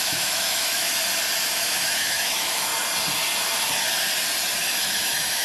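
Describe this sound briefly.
Handheld Ozito electric heat gun blowing hot air onto a vinyl go-kart sticker to soften it, its fan and airflow making a steady even rush.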